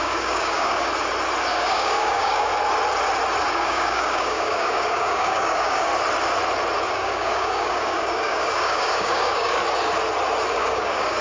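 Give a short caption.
Strong storm wind roaring steadily through trees and around the building, gently swelling and easing, ahead of a hurricane's landfall.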